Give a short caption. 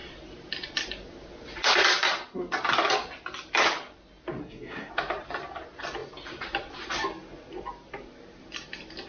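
Small metal clicks, clinks and scrapes of lever-action rifle parts being handled and fitted back together.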